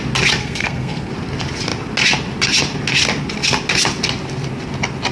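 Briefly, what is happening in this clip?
Ferenc Pinter tarot deck being shuffled by hand: quick clusters of sharp card snaps and slaps, starting and pausing again and again.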